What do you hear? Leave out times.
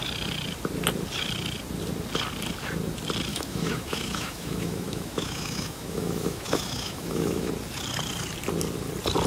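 Domestic cat purring faintly in a steady pulsing rhythm.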